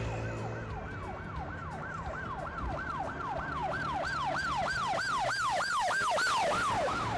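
Emergency vehicle siren in a fast yelp, its pitch rising and falling about three and a half times a second. It grows louder until six or six and a half seconds in, then fades and drops in pitch near the end as it passes, over the hum of street traffic.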